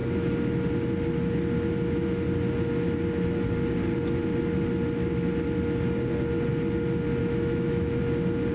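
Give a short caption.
Steady cabin noise inside a Boeing 787-8 taxiing with its engines at idle: an even rumble with a constant humming tone running through it.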